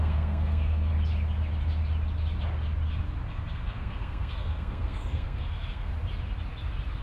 Gengsheng N. Rd., Beinan Township - Roadside woods
Traffic Sound, Birds Chicken sounds, Binaural recordings, Zoom H4n+ Soundman OKM II ( SoundMap2014016 -9)